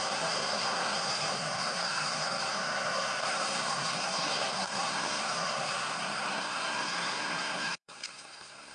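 Saito T2DR twin-cylinder model steam engine running smoothly on live steam: a steady, even hiss of exhaust steam and engine running. About two-thirds of the way through the sound cuts out for an instant and comes back much quieter.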